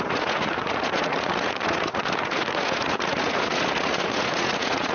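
Steady crackling hiss of wind and wet-road noise on a Sony X3000 action camera's microphone while riding. It is full of tiny rapid crackles, typical of the microphone fault the uploader notes, which makes a tearing sound.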